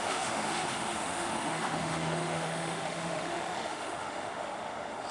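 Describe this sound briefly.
A convoy of cars and a semi-truck driving past.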